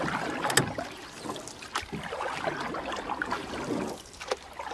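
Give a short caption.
Kayak paddle strokes in water.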